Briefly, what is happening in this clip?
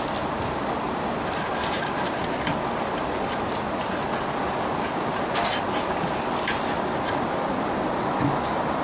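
Silicone pastry brush spreading butter inside the cups of a metal madeleine pan: quiet, soft wet brushing with scattered light clicks of the brush against the tin.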